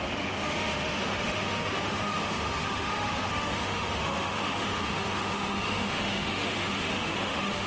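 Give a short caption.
Steady mechanical hum of a fan or small motor, with a constant low tone under an even whir.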